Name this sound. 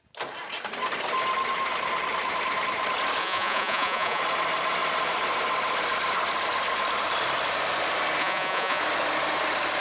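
tractor engine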